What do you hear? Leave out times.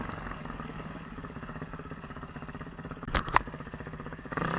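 Motorcycle engine running under way, its revs rising and falling.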